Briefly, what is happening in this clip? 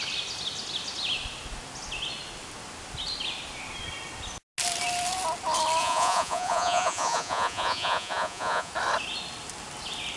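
Wild songbirds chirping with short, repeated high notes.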